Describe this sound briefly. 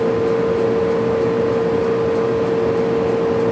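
Laser engraving machine running a job, its head traversing under the lid: a steady whine over a constant whirring hum from its exhaust and air-assist blowers. The sound starts and cuts off abruptly.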